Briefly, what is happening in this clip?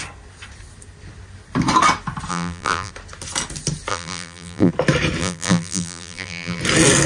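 Card stock being handled on a tabletop as the white inside panel is put into a greeting card: irregular short rustles, slides and scrapes of paper with a few sharp taps.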